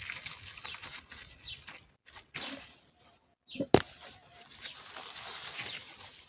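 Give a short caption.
Rustling and crackling of raspberry leaves and stems being brushed through at close range.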